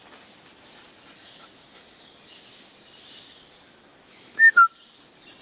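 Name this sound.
bird call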